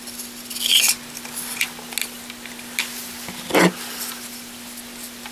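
Hard resin parts of a prop pistol being handled and fitted together: a few sharp plastic clicks and taps, then a louder short scrape of parts sliding together just under four seconds in, over a faint steady hum.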